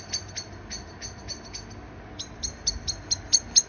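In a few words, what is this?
blackbird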